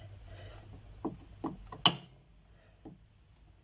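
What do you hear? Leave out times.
Metal retaining tabs on the back of a picture frame being pressed down with pliers: a quick, irregular run of sharp clicks and taps.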